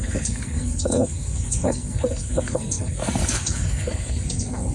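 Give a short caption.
Outdoor field ambience: a steady low rumble of wind or handling on the microphone under a faint, steady high-pitched insect drone.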